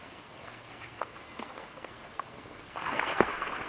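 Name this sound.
fish splashing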